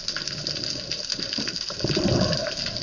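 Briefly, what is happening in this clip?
Underwater sound from a camera on a band-powered speargun: a steady hiss.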